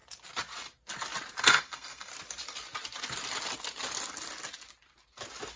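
Thin clear plastic bags holding model-kit sprues crinkling and rustling as they are handled, with the loudest crackle a little under one and a half seconds in and a brief pause around four and a half seconds in.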